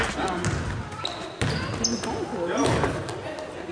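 Game sounds of a youth basketball game in an echoing gym: a basketball bouncing on the hardwood floor, with scattered knocks and spectators' voices.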